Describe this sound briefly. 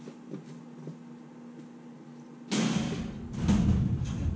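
Cut sheet metal being handled on a plasma table's steel slat bed.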